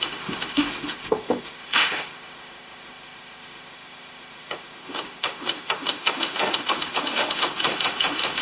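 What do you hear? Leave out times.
Homemade solenoid engine with a wooden flywheel starting up. The solenoid snaps its iron plunger in on each stroke as cam-operated wire contacts switch it, and the clicks come faster and faster as the flywheel gains speed, until they blur into a steady rapid clatter. Before it starts, a few knocks and one sharp click.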